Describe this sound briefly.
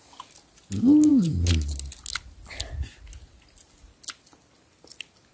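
Crab being eaten: irregular small cracks and clicks of crab shell and chewing crunches.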